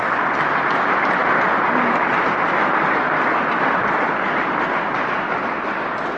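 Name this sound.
applause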